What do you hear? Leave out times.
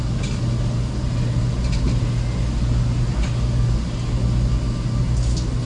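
Steady low hum of commercial laundromat washers and dryers running.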